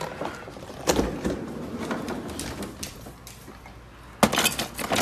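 A pull-out freezer drawer is opened with a knock and a slide, then frozen packages and containers clatter and rattle as a plastic tub is pushed in among them, loudest in the last second or two.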